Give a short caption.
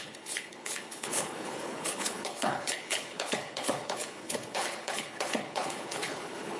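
Chef's knife chopping a garlic clove finely on a plastic cutting board.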